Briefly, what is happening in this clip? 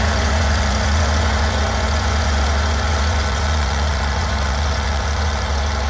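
Galion 118B motor grader's engine running steadily while the grader levels dirt.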